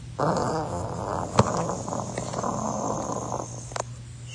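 A person making a pretend snoring sound: one long, rough snore lasting about three seconds, over a low steady hum.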